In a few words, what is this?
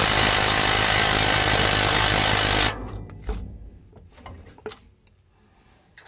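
impact wrench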